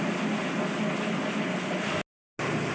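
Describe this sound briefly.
Multi-purpose chopper machine running under load as fresh grass stalks are fed in and shredded: a loud, steady mechanical din over a low drive hum.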